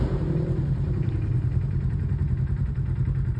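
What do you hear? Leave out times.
Off-road vehicle engine running steadily.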